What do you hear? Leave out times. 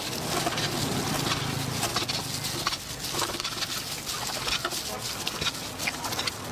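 Knife cutting and scraping through the charred, crisp skin and meat of a charcoal-roasted crocodile on a wooden board.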